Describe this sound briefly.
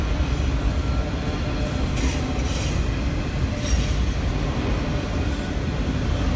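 Freight train of autorack cars rolling past: a steady rumble of steel wheels on the rails.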